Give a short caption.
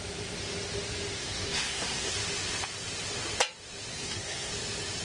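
Beer poured into a hot pan of smokies on a wood stove, hissing and sizzling steadily as it hits the metal and boils.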